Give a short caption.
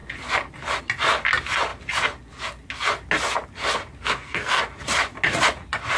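A spoon stirring shredded zucchini, nuts and dry ingredients together in a mixing bowl.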